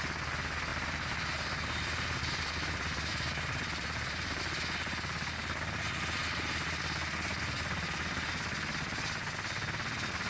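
A UH-60 Black Hawk's twin turboshaft engines running on the ground with the main rotor turning: a loud, steady, rapid rotor beat over an unchanging turbine whine.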